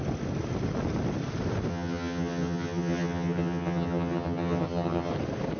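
Riding noise of an Aprilia Caponord 1200 motorcycle pulling away to about 30 km/h: wind rumbling steadily on the onboard camera's microphone, with the bike's running sound underneath.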